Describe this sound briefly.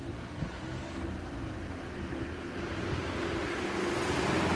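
A car's engine and road sounds.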